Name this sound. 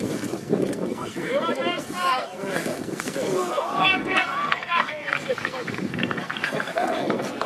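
crowd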